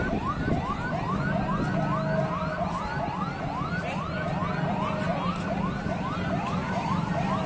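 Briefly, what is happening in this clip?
Sirens yelping.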